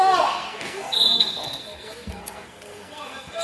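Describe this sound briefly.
Basketball bouncing on a gym floor amid scattered spectator voices, with the reverberation of a large hall.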